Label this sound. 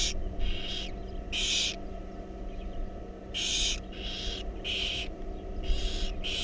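barn owl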